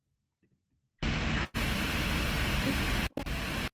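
A weird, loud static-like hiss from a newly joined participant's open microphone coming through a video call. It cuts in about half a second in, drops out twice for a moment, and stops suddenly at the end.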